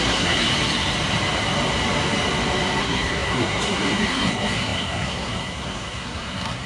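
London Overground Class 378 Electrostar electric multiple unit running along the platform. Its wheel-and-rail rumble carries a steady high whine and slowly fades toward the end.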